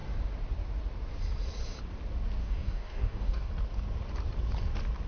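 Low, steady rumble of wind on the microphone while riding a bicycle on a wet road, with a brief hiss about a second in.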